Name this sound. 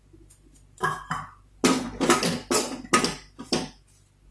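spoon stirring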